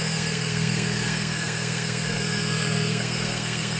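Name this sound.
mechanical hum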